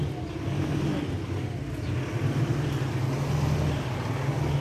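A motor vehicle's engine running steadily, a low even hum that stops near the end.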